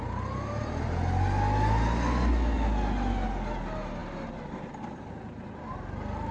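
Kubota A211N compact tractor's three-cylinder diesel engine accelerating: it revs up, peaks about two seconds in, then eases off, its whine rising and then falling in pitch.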